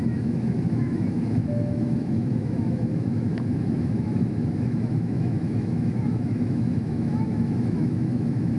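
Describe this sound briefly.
Steady airliner cabin noise during descent, the low rush of airflow and jet engines heard from a window seat. Faint voices of other passengers come through now and then.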